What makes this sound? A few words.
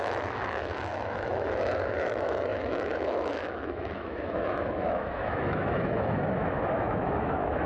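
jet engine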